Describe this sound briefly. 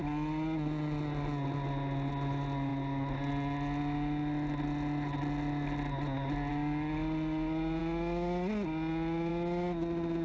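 KTM 85 SX two-stroke single-cylinder engine at race speed.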